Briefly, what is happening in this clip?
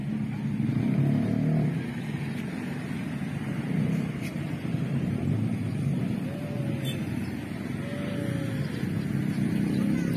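Road traffic.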